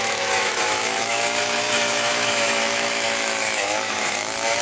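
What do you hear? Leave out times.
Takyo TK-2P earth auger's 52 cc single-cylinder two-stroke engine running hard as its 20 cm bit bores into very hard, stony soil.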